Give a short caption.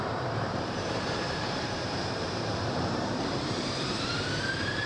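Boeing 737-800's CFM56-7B turbofan engines spooling up for takeoff.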